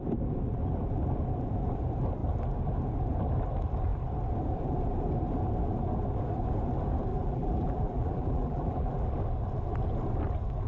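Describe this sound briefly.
Steady low rush of wind over the microphone mixed with road noise from a bicycle ridden at race speed.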